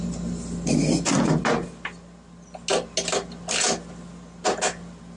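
A new NGK BPR5ES spark plug being started by hand into a Honda mower engine's cylinder head: a short scraping rustle, then a few light separate clicks and taps as it is handled and threaded in.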